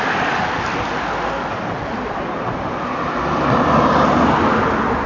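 Road-racing bicycles sweep past with the hiss of tyres on asphalt. About three and a half seconds in, a following car drives past close by, its engine and tyres growing to the loudest point.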